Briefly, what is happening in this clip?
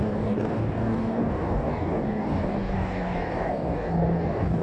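Suzuki GSX-R sport motorcycle's engine pulling through winding corners, its pitch slowly rising and falling several times as the throttle is rolled on and off, over steady wind and road noise.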